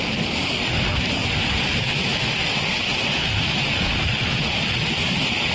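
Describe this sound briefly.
Steady outdoor hiss with wind on the microphone.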